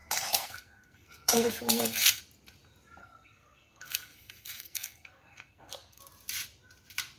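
Pieces of elephant apple peel and scraps being picked off a steel plate and dropped into a steel bowl: a run of sharp taps and clinks on the metal, loudest and closest together around a half to one and a half seconds in.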